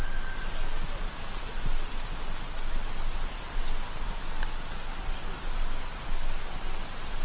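Outdoor park ambience: a small bird gives four short, high chirps about every two and a half seconds over a low, uneven rumble.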